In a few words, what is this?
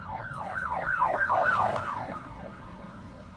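siren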